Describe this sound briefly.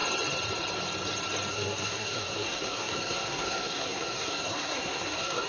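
Singer 4432 Heavy Duty sewing machine running continuously during free-motion zigzag stitching with a darning foot, its motor giving a steady whine.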